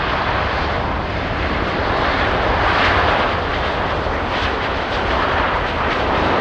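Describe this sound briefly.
Airbus A350-941 jet airliner on arrival.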